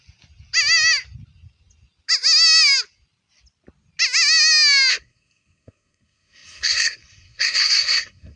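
Young goat kid bleating repeatedly, about six quavering bleats. The longest, about a second, comes a little past the middle and slides down in pitch at its end.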